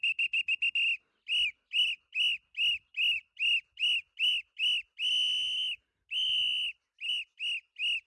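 Whistle blown as a recall signal for a flying pet parrot: a rapid trill of very short blasts for about the first second, then short blasts about two and a half a second, with two longer blasts a little past the middle.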